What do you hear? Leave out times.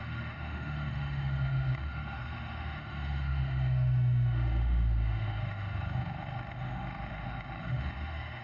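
Racing sidecar outfit's engine running hard on a circuit, heard onboard from the front of the outfit, its pitch rising and falling through the corners.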